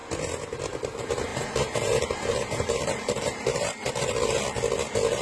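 Bosch electric hand mixer running steadily, its beaters mixing melted chocolate into a thick mascarpone and whipped-cream mixture in a metal bowl.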